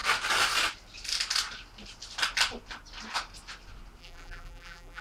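Crinkly wrapping being rustled and torn by hand as a small package is opened: several short, crackly bursts in the first three seconds, then fainter rustling.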